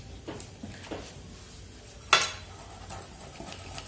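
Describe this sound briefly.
Wire whisk stirring thick sugar glaze in a glass bowl: two sharp knocks of metal on glass.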